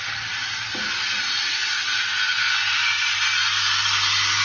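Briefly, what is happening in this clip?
Automated O-ring assembly machine running: a steady hiss and hum with irregular light clicks and knocks from its moving parts.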